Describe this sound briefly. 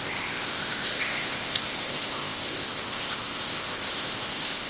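Water dripping in a cave: scattered single drips at irregular intervals over a steady hiss.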